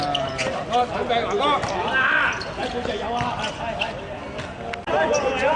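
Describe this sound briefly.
Players and spectators calling out and chattering, mixed with sharp thuds of a football being kicked and bouncing on a hard court surface.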